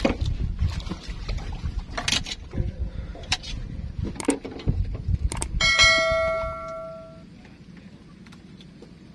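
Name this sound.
bell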